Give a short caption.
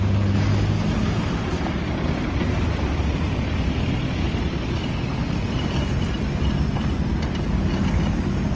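A convoy of cars and pickup trucks driving slowly past on a dirt road, engines and tyres making a steady low rumble.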